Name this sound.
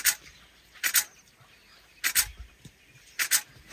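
animal call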